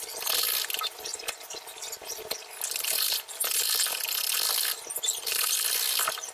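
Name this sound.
sewing machine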